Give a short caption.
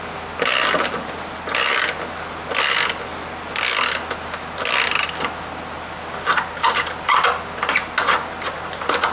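Hand ratchet wrench with a 3/4-inch socket backing out a bolt on a boat's jack plate.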